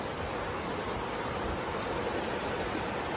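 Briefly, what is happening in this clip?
Steady rush of heavy rain and fast-flowing floodwater, an even hiss with no single sound standing out.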